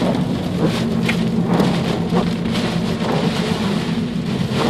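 Heavy rain pelting a car's windshield and body, heard from inside the cabin as a dense patter with many sharp drop strikes, over the steady low hum of the moving car.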